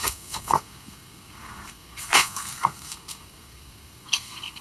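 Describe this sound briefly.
Paper handling.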